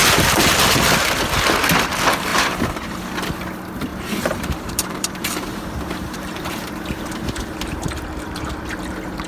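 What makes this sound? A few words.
wind and water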